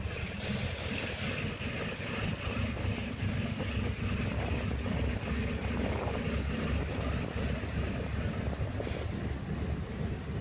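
Strong wind buffeting the microphone over the steady rumble of a lifeboat under way at sea, with engine and water noise beneath.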